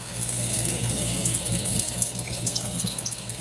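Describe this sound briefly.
Water spraying from a hand-held RV shower head in a steady stream, its flow smoothed by a newly fitted accumulator tank.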